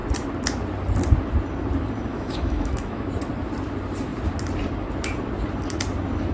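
Crisp pani puri shell crackling in small scattered clicks as fingers break a hole in it, over a low steady hum.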